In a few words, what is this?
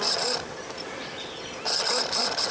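robot lizard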